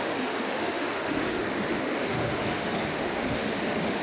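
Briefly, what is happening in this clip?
Steady, even rushing noise with no distinct events, the kind of sound surf, falling water or wind makes.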